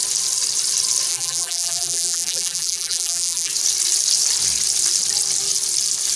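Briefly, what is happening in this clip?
Chicken pieces deep-frying in hot oil in a pan: a steady sizzle with fine crackling throughout.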